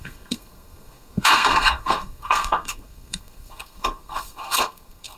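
Light-gauge galvanized steel studs and braces clanking and knocking as they are handled and fitted into a steel wall frame on a concrete slab: a loud metallic clatter about one and a half seconds in, then a run of sharper knocks.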